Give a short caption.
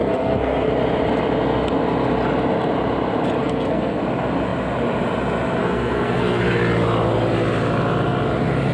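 A motor engine running steadily, its pitch wavering slightly.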